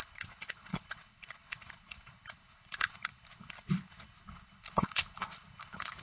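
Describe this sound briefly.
African pygmy hedgehog crunching dry kibble pellets: rapid, crisp, irregular clicks in bursts.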